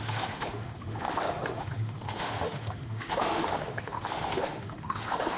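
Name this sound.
water splashing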